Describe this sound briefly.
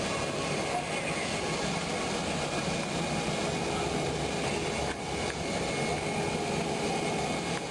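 Airbus A319 jet engines running at taxi power as the airliner taxis in.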